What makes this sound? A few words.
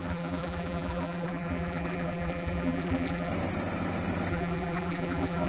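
combine harvester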